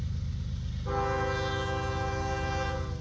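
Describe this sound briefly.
CSX diesel freight locomotive's air horn sounding the grade-crossing signal.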